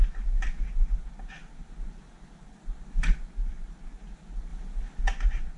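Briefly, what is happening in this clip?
A few separate sharp taps and clicks, about four of them.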